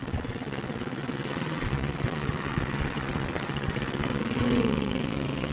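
Police motorcycle engine idling steadily, slowly growing louder over the first five seconds.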